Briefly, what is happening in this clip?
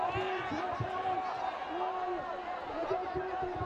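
A man's voice calling out in long, drawn-out phrases over a large outdoor crowd's steady chatter.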